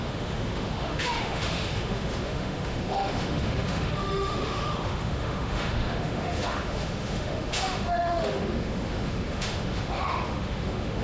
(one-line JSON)
{"title": "UK - Ambience Gatwick Airport north terminal - 13 13 - 03 11 2010", "date": "2010-11-03 13:13:00", "description": "waiting for my flight. The screaming Italian family; people missing the plane and I am about there...", "latitude": "51.16", "longitude": "-0.18", "altitude": "69", "timezone": "Europe/London"}